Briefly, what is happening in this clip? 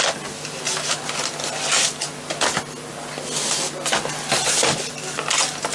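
Irregular clicks, taps and rattles of paintbrushes, tools and small pots being moved about on a cluttered work table in a search for a clean brush, with a few sharper knocks among them.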